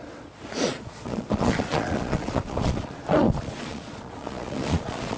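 A man's breathing and short non-word vocal sounds, the loudest a brief voiced sound about three seconds in, with wind buffeting the microphone.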